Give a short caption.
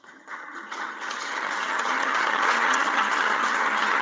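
Audience applauding: a dense, steady clatter of many hands clapping.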